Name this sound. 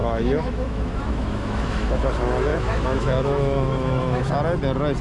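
voice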